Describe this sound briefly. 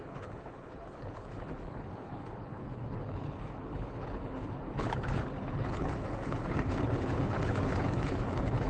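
Car driving on city streets, heard from inside the cabin.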